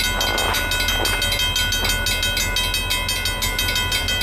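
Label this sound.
diesel locomotive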